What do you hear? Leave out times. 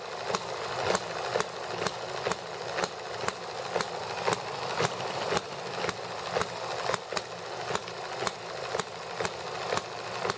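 Small model gasoline engines running.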